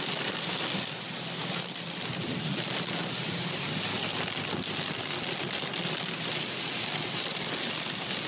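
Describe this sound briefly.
Heavy rain pouring onto a moving car, heard from inside the cabin as a dense hiss, with a faint low hum from the car beneath it. The downpour swells and eases repeatedly.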